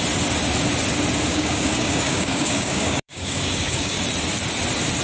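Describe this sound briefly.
Heavy rain pouring onto a flooded road: a steady rush of rain, with vehicle tyres swishing through the standing water.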